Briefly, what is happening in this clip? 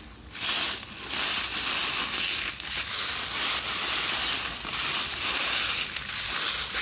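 Dry fallen leaves and leafy twigs rustling and crackling under hands working among them, in irregular bursts.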